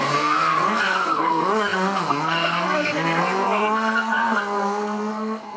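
Lada 2107 four-cylinder engine held at high revs, its pitch rising and falling, with tyres squealing as the rear-wheel-drive car slides in circles. About three and a half seconds in, the revs settle and hold steady.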